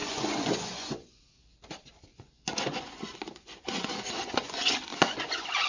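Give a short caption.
Utility knife blade sawing through an expanded-polystyrene foam cooler lid: irregular scratchy scraping strokes with brief pauses.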